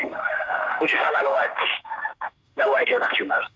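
Speech heard over a telephone line, narrow and thin-sounding: a recorded phone voice message being played back.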